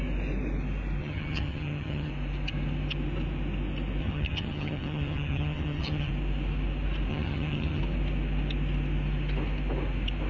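Scattered light clicks of chopsticks against shellfish shells and the plate during eating, over a steady low hum and hiss.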